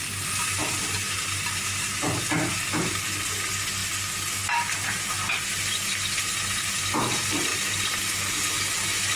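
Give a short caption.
Chopped vegetables sizzling in hot oil in a pressure cooker: a steady frying hiss.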